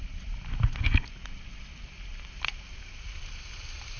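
Low rumble of wind and handling noise on a moving camera's microphone, heaviest about a second in, with a few sharp clicks and knocks.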